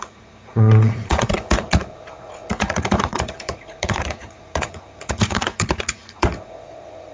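Typing on a computer keyboard: runs of quick key clicks with short pauses between them as a line of code is typed.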